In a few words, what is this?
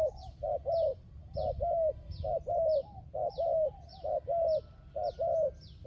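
dove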